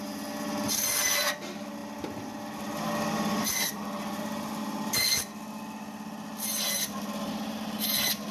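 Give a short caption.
Electric band saw running with a steady hum, its blade rasping through rohu fish flesh and bone in about six bursts as steaks are cut.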